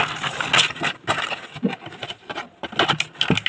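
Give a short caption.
Scissors cutting a cardboard-backed plastic blister pack, with irregular crackling and crinkling of the plastic packaging as it is handled.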